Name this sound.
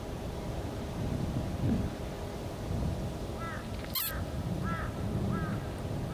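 wind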